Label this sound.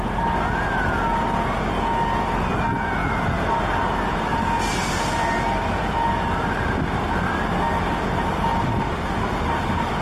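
ambient noise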